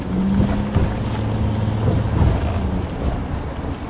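Car engine and road noise heard from inside the moving car's cabin: a steady low engine drone over tyre rumble, with a few light knocks.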